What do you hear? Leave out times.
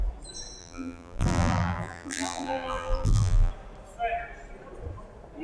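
Basketball bouncing on a hardwood gym floor, a handful of separate bounces echoing in the large hall, with players' voices calling out in the background.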